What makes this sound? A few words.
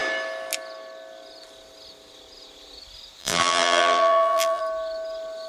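revolver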